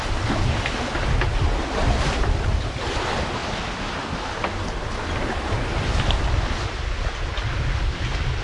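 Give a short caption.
Wind buffeting the microphone over the rush and splash of choppy open water along the hulls of an F-27 trimaran under sail.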